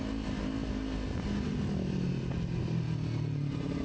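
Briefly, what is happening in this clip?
Kawasaki Ninja 250 motorcycle engine running on the move.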